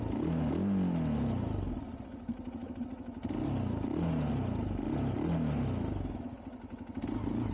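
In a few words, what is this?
motorcycle engine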